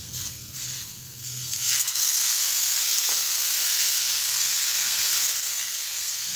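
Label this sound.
sizzling water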